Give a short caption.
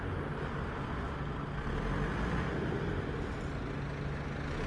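An engine running steadily with a low, even drone, its tone shifting a couple of times.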